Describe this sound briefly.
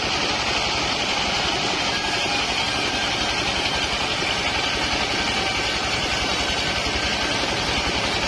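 Portable bandsaw sawmill running steadily under power while a waru (sea hibiscus) board is pushed through the band blade and ripped lengthwise: an even machine drone with no change in pace.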